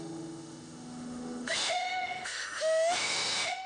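Antique steam whistle on a fire-tube boiler at about 90 psi, blown twice: a short blast about one and a half seconds in, then a longer one of about a second that slides up in pitch as it opens. Each blast is a loud shrill tone over rushing steam hiss.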